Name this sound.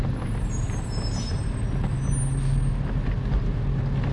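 garbage truck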